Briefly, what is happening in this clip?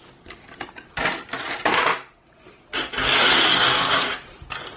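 Clear plastic blister tray crinkling and crackling in bursts as it is handled and flexed, among many sharp clicks of small plastic Z-Crystal pieces being popped out and set down on a table.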